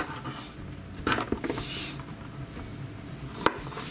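Small metal tins of thinking putty being handled and opened: scattered light clicks and scrapes of tin lids, with a sharper click about a second in and another near the end.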